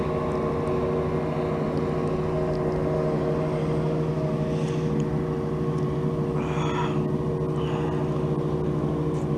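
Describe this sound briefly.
Boat engine running steadily, a constant hum that holds the same pitch and level throughout.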